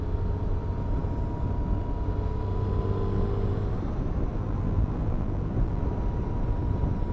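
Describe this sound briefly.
1999 Suzuki Hayabusa's inline-four engine running at a steady cruise on the road, heard from on the bike with a constant rush of road and wind noise. The level stays even, with only slight rises and falls in engine pitch.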